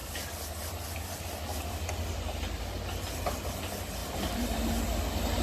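Diesel locomotive of a Network Rail test train approaching, a low rumble growing steadily louder.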